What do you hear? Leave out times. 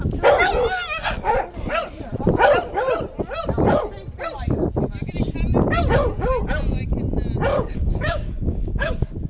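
Dogs barking in short barks on and off, mixed with indistinct voices.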